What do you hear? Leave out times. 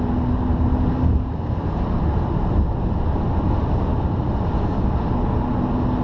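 Steady road noise inside a car cruising at motorway speed on a wet road: a low rumble and tyre hiss, with a faint engine drone that rises slowly in pitch now and then.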